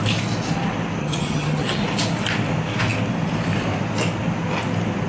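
Hand-eating sounds: fingers mixing rice on steel plates and mouths chewing, making a string of small wet clicks and smacks over a steady low hum.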